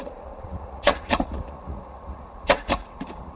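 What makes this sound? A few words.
nail gun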